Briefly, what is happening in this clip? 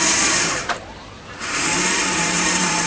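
Continuous-rotation hobby servo whirring as it winds a string and pulls a camera cart on skate-wheel bearings along metal conduit rails.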